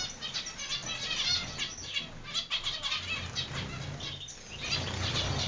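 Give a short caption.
A flock of zebra finches in an aviary giving many short high chirping calls, with wings flapping as birds fly about.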